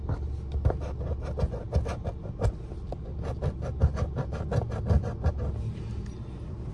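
A coin scratching the coating off a lottery scratch-off ticket in fast repeated strokes, stopping about five and a half seconds in.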